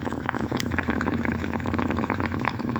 Sound effects > Objects / House appliances
Mate, final sound when drinking Argentine mate...
final sound when drinking Argentine mate Recorded with device: Samsung Galaxy A26 Natural sound, unprocessed.
Mate-tee, Argentina, Mate, Uruguay